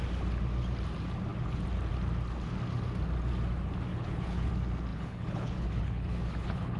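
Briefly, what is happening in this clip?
Wind gusting across the microphone with a steady low rumble, over small waves washing onto a sandy shore.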